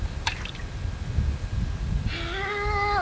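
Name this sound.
splash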